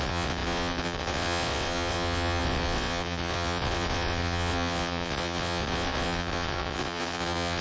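Steady electrical mains hum with a faint hiss: background noise on the lecture recording.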